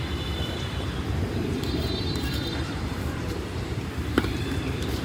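Steady low outdoor background rumble with faint high chirps, and two sharp clicks about a second apart near the end.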